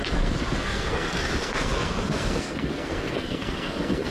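Wind buffeting the microphone during a fast downhill run on cross-country skis, with the skis hissing over the snow; a steady noise with no pitched sound in it.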